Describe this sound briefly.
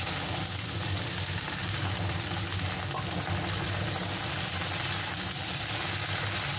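Food sizzling as it fries in hot oil in a steel wok, a steady hiss with a faint hum underneath.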